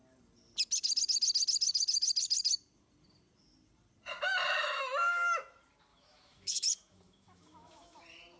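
A sogon songbird singing a rapid, high trill of about twenty notes a second, lasting about two seconds. About four seconds in, a rooster crows for over a second, and a short high chirp follows near the end.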